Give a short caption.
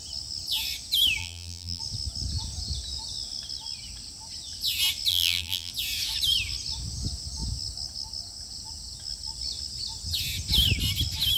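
A pair of black drongos calling to each other in short clusters of quick falling notes, about five clusters spread through, over a steady high-pitched buzz.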